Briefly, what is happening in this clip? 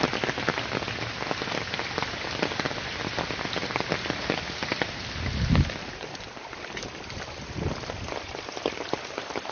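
Heavy hurricane rain falling steadily, a dense patter of drops on soaked ground and a wooden deck.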